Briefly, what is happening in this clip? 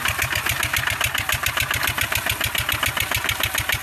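A two-wheel walking tractor's single-cylinder engine running steadily under load as it pulls a plow through a muddy rice field, with an even, rapid exhaust beat.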